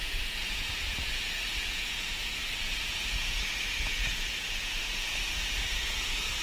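Nippara River in flood after a typhoon: a steady hiss of fast, churning muddy water, with wind buffeting the microphone as an uneven low rumble.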